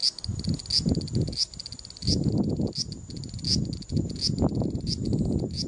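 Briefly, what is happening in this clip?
Large brown cicada (abura-zemi, Graptopsaltria nigrofuscata) calling in its broken 'gii-gii-gii' form.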